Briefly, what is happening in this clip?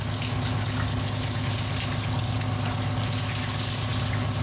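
Steady low drone of a fishing boat's machinery, with an even hiss of running water over it.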